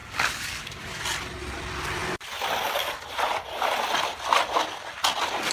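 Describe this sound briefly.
Hand trowels and a long straightedge scraping and sliding over a wet concrete slab as it is being smoothed, with wet slopping sounds from the fresh concrete.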